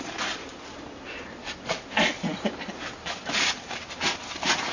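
Snow crunching and scraping as it is scooped up by gloved hands, in a run of short crunches. A few brief, low vocal noises come a little over two seconds in.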